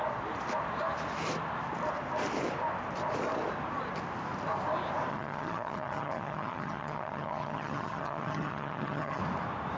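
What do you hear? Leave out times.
A dog barking repeatedly, with indistinct voices.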